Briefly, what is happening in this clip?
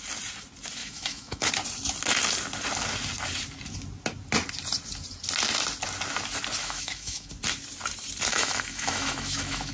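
A block of gym chalk coated in orange Holi powder being squeezed and crushed by hand, breaking with sharp, irregular crunches and crumbling in between.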